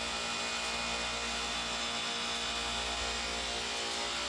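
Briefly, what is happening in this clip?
Centralized refrigeration rack with its compressors running after start-up: a loud, steady mechanical hum made of many constant tones.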